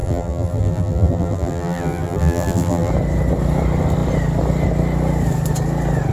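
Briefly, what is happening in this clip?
Small motorcycle engine running steadily at low speed along a rough dirt track.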